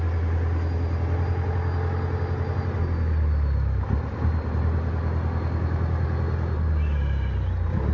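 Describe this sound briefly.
Engine of a ZIL-131 six-wheel-drive army truck labouring under load in deep mud.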